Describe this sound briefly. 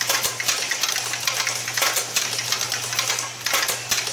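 Automated packaging machine running: a fast, steady mechanical clatter of rapid clicks over a steady low hum.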